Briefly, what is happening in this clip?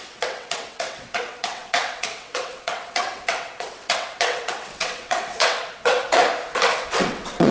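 Five plastic juggling clubs in a cascade.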